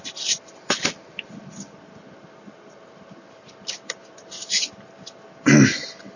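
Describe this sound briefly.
Pokémon trading cards and a booster-pack wrapper being handled: scattered small rustles, clicks and scrapes.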